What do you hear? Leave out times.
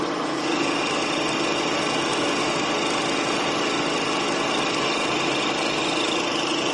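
Milling machine spindle running with a small end mill taking light shaving cuts in the jaw pocket of a lathe parting blade, under flood coolant.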